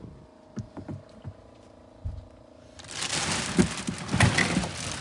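A plastic bag of ice crackling and rustling as it is handled in an ice chest, starting a little past halfway and lasting about two and a half seconds. Before it come a few light knocks.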